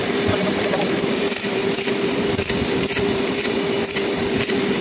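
Stick (arc) welding on the steel shaft of a crane clutch gear, building up weld beads: a steady frying crackle of the arc over a constant hum, with faint ticks about twice a second.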